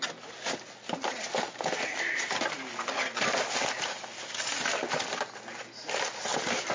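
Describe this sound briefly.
Cardboard box of frozen croissant sandwiches being handled on a tile countertop and torn open at one end: a run of irregular clicks, taps and scrapes with crinkling cardboard.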